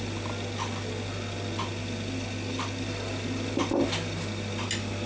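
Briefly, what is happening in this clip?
Metal spoon lightly tapping and clicking against sponge cake layers and plates as cherry jam syrup is spooned over them.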